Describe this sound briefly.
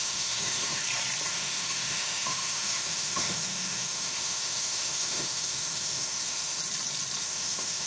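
Whole ikan kerisi (threadfin bream) shallow-frying in hot oil in a metal wok, sizzling steadily in a dense, even hiss.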